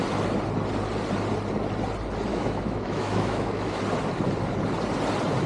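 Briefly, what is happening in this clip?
Small cabin motorboat under way at sea: a steady rush of wind and water with a low steady hum underneath.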